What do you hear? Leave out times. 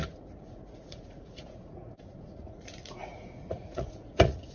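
Irregular taps, clicks and light knocks of gloved hands handling an iPad Pro 12.9 and its fabric Smart Keyboard Folio on a tabletop, as the tablet is lifted from the folio and set down, over a faint steady hum.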